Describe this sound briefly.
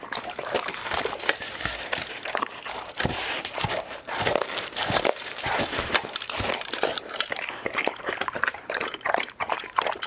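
Black Labrador eating dry kibble from a glass dish: close, rapid crunching and chewing, with its muzzle clicking and scraping against the glass.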